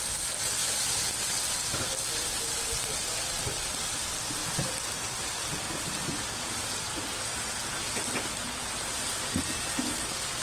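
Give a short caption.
Chopped jackfruit frying in a metal wok with a steady sizzle.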